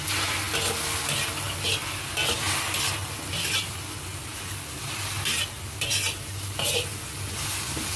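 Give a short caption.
Sliced shiitake mushrooms sizzling as they are stir-fried on high heat in a black wok, a metal spatula scraping and tossing them in repeated short strokes that ring faintly on the metal.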